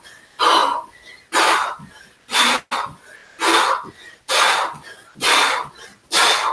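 A woman breathing hard in a steady rhythm, one forceful breath about every second, panting from the exertion of power jacks.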